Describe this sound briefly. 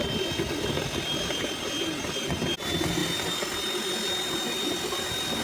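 Electric hand mixer running, its twin metal beaters whisking an egg mixture to a pale froth in a bowl: a steady motor whine over the whirring churn of the beaters.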